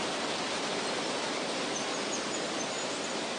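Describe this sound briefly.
Tropical forest ambience: a steady soft hiss of the forest.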